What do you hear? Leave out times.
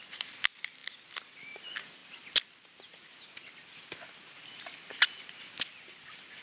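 Close-up mouth sounds of someone eating a passion fruit from its rind: irregular wet clicks and smacks as the seedy pulp is sucked and chewed.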